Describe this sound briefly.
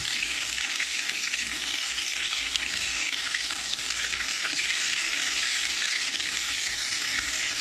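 Cherry hand pies sizzling steadily as they deep-fry in vegetable oil in a cast-iron skillet.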